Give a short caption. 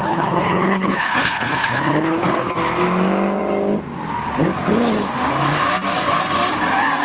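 Drift cars sliding sideways under power, their engines revving hard and rising and falling in pitch with the throttle, over a steady screech of spinning tyres.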